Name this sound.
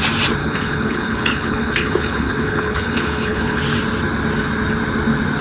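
plastic tray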